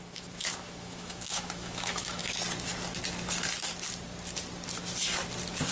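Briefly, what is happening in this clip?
Plastic wrapping crinkling and tearing in short, irregular scratchy crackles as a stack of game cards is worked out of it.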